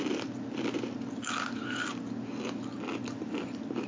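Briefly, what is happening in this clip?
A person biting and chewing crunchy spicy corn chips, with a few irregular crunches spread through.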